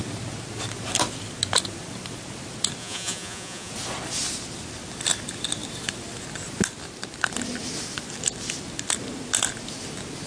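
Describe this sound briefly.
Small plastic and metal parts clicking and tapping as a flashlight and scope-rail mount are fitted to a Crosman C11 airsoft pistol's rail.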